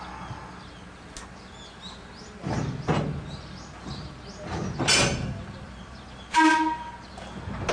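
Choshi Electric Railway car 1002 standing at a platform: a few separate sudden clanks and air releases of a kind typical of its doors, over a low hum. The loudest comes about six and a half seconds in, with a short ringing tone.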